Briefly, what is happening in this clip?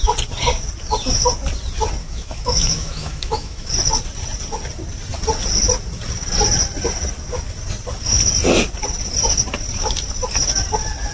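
Chickens clucking now and then, with soft eating sounds of hands mixing rice and chewing.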